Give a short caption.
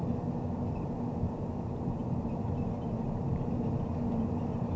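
Diesel engine of a MAZ Zubr truck crane running with a steady, even drone and a constant hum.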